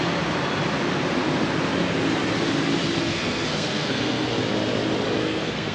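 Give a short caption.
Street traffic noise: a motor vehicle's engine running close by over steady road noise.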